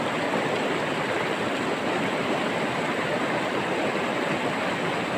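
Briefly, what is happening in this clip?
A shallow, rocky river rushing over boulders in rapids: a steady, unbroken sound of moving water.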